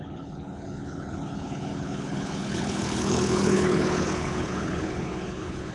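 A motor vehicle passing by, its engine noise swelling to a peak about three and a half seconds in, then fading away.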